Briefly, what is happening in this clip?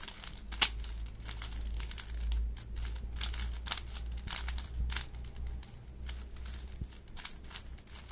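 3x3 plastic puzzle cube being turned by hand during a solve: a fast, irregular run of plastic clicks as its layers are twisted.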